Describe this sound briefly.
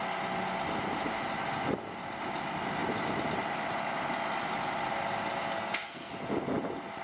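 Caterpillar C12 diesel of a Sterling dump truck running while the hydraulic hoist raises the dump body, with a steady whine over the engine.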